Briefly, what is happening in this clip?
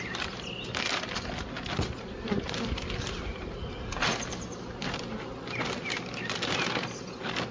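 Honeybees buzzing around an open hive, with clicks and plastic rustling as a clear plastic sheet and a cloth cover are laid over the frames.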